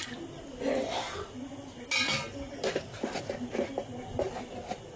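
Metal ladle clanking against the rim of an aluminium kadai filled with dal and coconut milk: one sharp clank about two seconds in, then several lighter knocks.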